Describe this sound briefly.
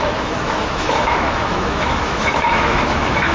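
Outdoor stadium ambience: faint distant voices and scattered light clicks and knocks over a low steady background.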